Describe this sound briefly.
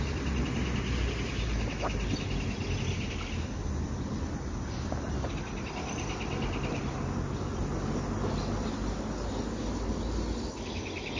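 Insects trilling in several short bursts of fast, even pulses, one after another, over a steady low rumble.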